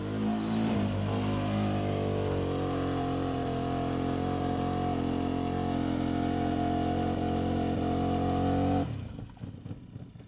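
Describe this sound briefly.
Off-road vehicle's engine driving into a deep mud hole.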